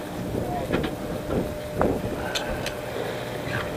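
Low, steady hum of a sportfishing boat's engine under way, with faint voices in the background and a couple of light knocks.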